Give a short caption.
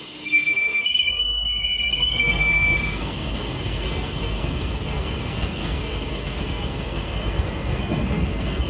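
Freight train of Network Rail open box wagons rolling past close by, its wheels squealing in high, shifting tones with scattered clicks.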